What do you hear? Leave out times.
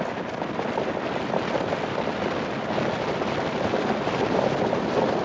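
Iceboat's steel runner skating fast over hard, clear pond ice.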